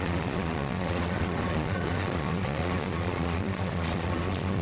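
Steady rumble of an underground metro train running through the station, heard in the concourse, with a few faint short beeps.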